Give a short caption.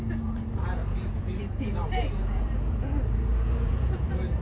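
Inside a moving double-decker bus: a steady low engine and road rumble as it drives along. Indistinct passenger chatter runs throughout.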